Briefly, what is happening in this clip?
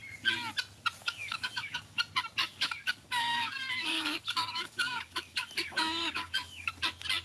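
A flock of helmeted guinea fowl calling: long runs of harsh, rapid repeated notes, many overlapping, with chickens clucking among them.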